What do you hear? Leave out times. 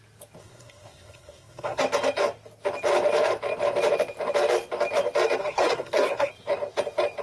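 Small twist drill in a hand-cranked drill being turned into a cast aluminium base.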